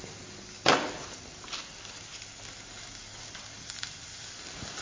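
Diced mirepoix of celery, carrot and onion frying in a little oil in a saucepan, a faint steady sizzle. One sharp knock about half a second in and a few light ticks later.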